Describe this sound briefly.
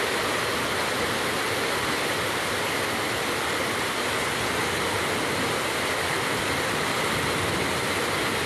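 Heavy downpour: a dense, steady hiss of rain that holds level throughout.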